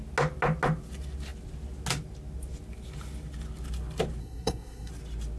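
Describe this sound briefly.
Sharp taps and clicks of trading cards being handled at a table.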